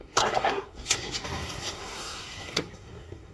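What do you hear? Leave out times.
Soft footsteps and the rustle of a handheld phone being carried indoors.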